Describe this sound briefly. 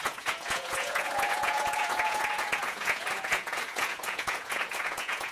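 Audience applause in a small hall.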